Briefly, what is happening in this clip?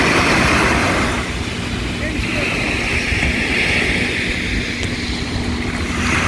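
Small ocean waves breaking and washing onto the shore, the surf hiss swelling and easing, with wind buffeting the microphone.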